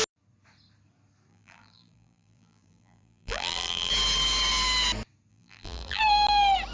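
A brief burst of TV static, then a European starling calling: one steady whining note of about two seconds, and after a short break a run of falling, warbling notes.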